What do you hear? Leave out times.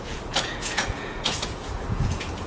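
A few light, irregular clicks and taps from close handling of the camera rig, over a faint background hiss.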